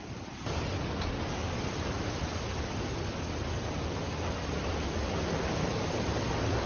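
Hurricane wind and driving rain, a steady rushing noise that jumps louder about half a second in and then holds.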